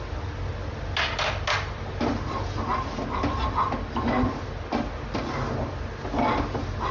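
A spatula stirring and scraping a thick, drying barfi mixture around a non-stick frying pan, with three quick sharp taps against the pan about a second in and more scrapes and knocks after.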